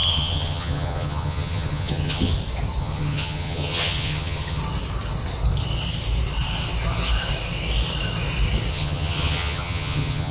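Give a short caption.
Steady high-pitched drone of insects in a tropical forest.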